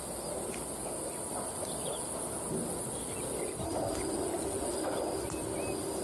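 Insects chirring in a steady high drone over faint outdoor background noise, with a faint low steady hum joining about three and a half seconds in and a single sharp click near the end.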